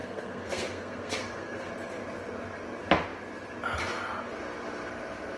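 Stand mixer motor running steadily at low speed, its dough hook kneading a stiff pizza dough. About two and a half seconds in comes a single sharp knock.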